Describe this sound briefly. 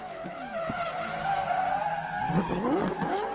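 Toyota GT86 drift car sliding sideways.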